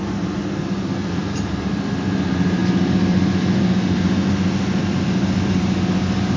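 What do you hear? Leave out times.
Window-AC reciprocating compressor and fan motor running together in a homemade dehumidifier.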